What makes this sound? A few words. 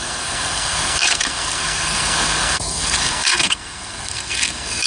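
grass cutter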